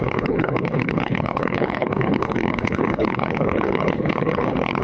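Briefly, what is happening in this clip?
Continuous rattle and clatter of a GT Force Carbon mountain bike running fast down a rough dirt trail, thick with small knocks, mixed with wind rushing over a helmet-mounted action camera's microphone.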